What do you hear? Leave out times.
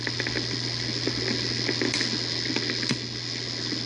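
Playback of a recording from a microphone lowered into a 58 m borehole: a steady rushing noise with a constant low hum and a faint high whine, broken by scattered clicks and knocks.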